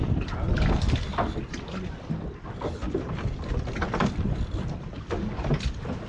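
Wind buffeting the microphone aboard a small fishing boat, a constant low rumble, with scattered light clicks and knocks throughout.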